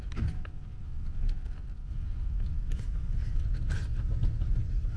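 Low, steady rumble of a coach bus's engine and road noise heard from inside the passenger cabin, with scattered light clicks and rattles.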